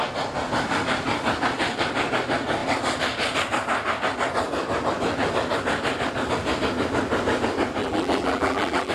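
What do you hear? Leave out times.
Saddle-tank steam locomotive working hard with a train of wagons: rapid, even exhaust beats with hissing steam, growing steadily louder as the train approaches.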